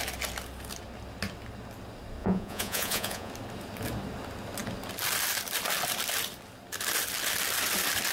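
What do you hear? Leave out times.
Thin plastic piping bag crinkling and rustling as batter is loaded into it and it is handled, in several long stretches of crackly rustle.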